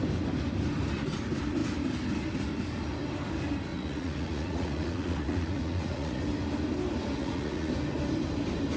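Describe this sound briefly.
Mixed manifest freight train of gondolas, tank cars and boxcars rolling steadily past, its wheels rumbling and clattering over the rails.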